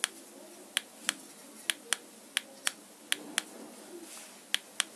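About a dozen sharp clicks, often in close pairs, as remote control buttons are pressed to step down a TV channel list.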